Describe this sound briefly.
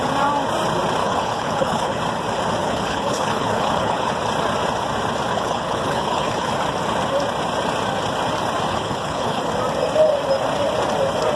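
Fire engine's engine running steadily close by, a constant even noise, with faint voices now and then.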